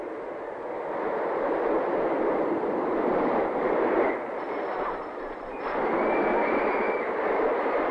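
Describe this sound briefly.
Steady rumbling clatter of a roller coaster train running along its wooden track.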